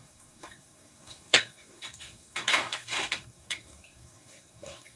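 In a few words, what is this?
paper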